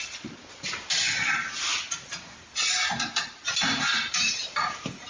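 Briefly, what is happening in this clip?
Metal tools and a small steel plate clanking and clattering on a workbench as they are picked up and set down, a string of irregular knocks.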